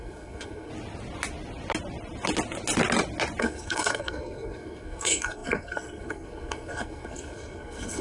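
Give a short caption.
Side cutters snipping through a power supply's thin DC lead, with handling noise from the cable and a scatter of sharp clicks and snaps.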